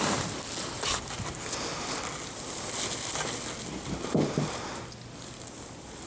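Soft rustling and crinkling of a cloth sheet as young Cocker Spaniel puppies crawl and shuffle on it, with one brief louder sound about four seconds in.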